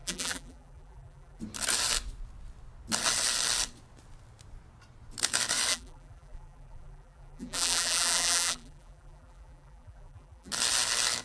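An electric welder laying short welds, six bursts of hissing crackle about half a second to a second long, with pauses between.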